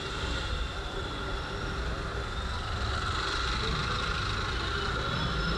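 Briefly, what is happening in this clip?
Low rumble of motorcycles idling and passing, with a steady whine from a petrol pump dispensing fuel into a motorcycle's tank.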